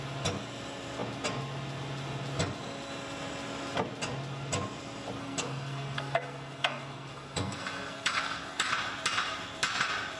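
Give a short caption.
Hammer blows on a hot steel carving axe head being forged.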